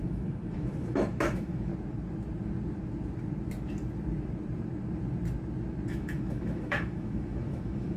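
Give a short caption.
Kitchen handling sounds over a steady low hum: a few scattered knocks and clinks.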